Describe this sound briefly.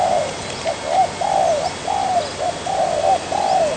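Spotted dove cooing over and over.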